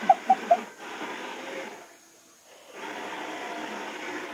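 Battery-powered toy train's motor whirring, cutting out for about a second midway and then starting again. A few short beeping tones come at the start.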